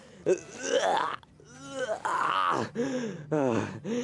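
A man's voice groaning and grunting with strain in about three drawn-out efforts, the pitch of each sliding up and down, as if struggling to pack hard snow.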